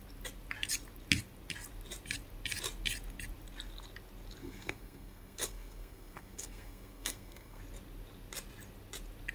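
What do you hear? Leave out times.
A person chewing a meal of rice and fried fish, with many short mouth clicks throughout.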